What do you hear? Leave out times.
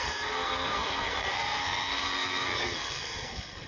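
RC autogyro's motor and propeller whine, growing louder as the model flies in close, holding steady.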